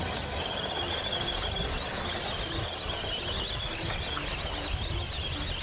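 Radio-controlled scale off-road crawler driving through a shallow stream: its electric motor and gearbox whine steadily at a high pitch over a low rumble.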